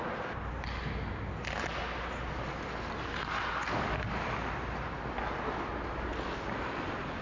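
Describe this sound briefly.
Ice hockey skates scraping and carving on rink ice as the player skates, with a few sharp knocks of sticks or puck.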